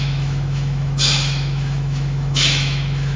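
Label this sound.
breathing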